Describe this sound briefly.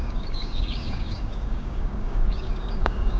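Birds chirping in short calls over a steady low outdoor rumble.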